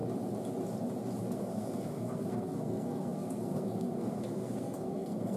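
Steady low mechanical hum, like a running fan or appliance motor, with faint soft squishes of hands working conditioner through a wet dog's coat.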